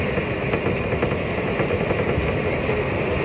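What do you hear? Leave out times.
Passenger train running at speed, heard from inside the carriage as a steady rumble and hiss.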